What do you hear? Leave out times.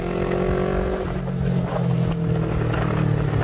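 Yamaha MT-03 parallel-twin engine running as the bike is ridden.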